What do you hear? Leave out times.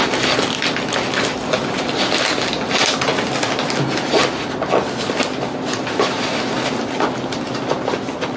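Nylon medical pouch being packed and pushed into shape by hand: fabric rustling and plastic-wrapped dressings crinkling, with scattered small clicks and taps.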